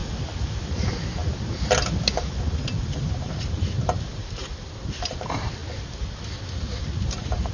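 Wind buffeting the microphone in a steady low rumble, with a few light clicks and knocks from hands working a rubber hose onto a fitting behind a car radiator, about two seconds in and again near the middle.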